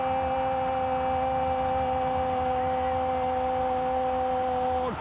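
A Spanish-language football commentator's long, drawn-out "gol" cry, held on one steady pitch and dropping off near the end, with stadium crowd noise beneath.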